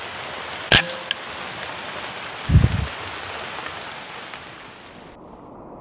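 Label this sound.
air rifle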